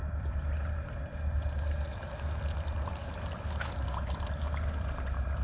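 Breaded crappie frying in hot peanut oil at about 350 degrees, a steady sizzle with many small crackles and pops, over the low steady rumble of the fryer's gas burner.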